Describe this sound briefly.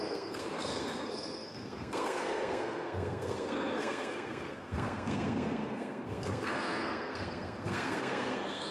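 Squash rally.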